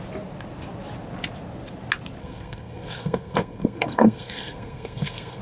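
Scattered light clicks and taps, two of them sharper, as small plastic circuit breakers are handled and set down on a teak deck.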